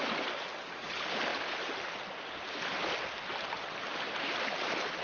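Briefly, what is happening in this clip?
Small waves lapping onto a sandy beach.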